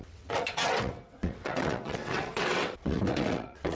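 Clatter of wooden boards and metal parts being handled and set down: several sharp knocks with scraping in between.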